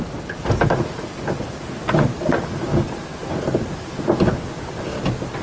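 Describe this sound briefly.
Irregular clicks, knocks and rustling as a hand works a replacement power door lock actuator into place inside a minivan's sliding door, plastic tapping against the door's sheet metal.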